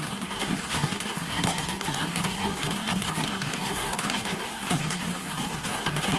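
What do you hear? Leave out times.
Steady rain falling on a car, a dense patter of drops striking the body.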